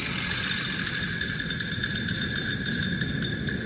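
A small motor running with a steady whine and rapid ticking.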